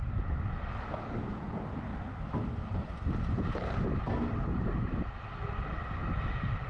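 Padel rally: several sharp knocks of the ball off the paddles, clustered in the middle, under a steady low rumble.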